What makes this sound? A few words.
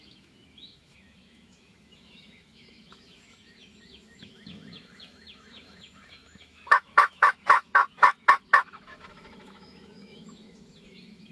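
turkey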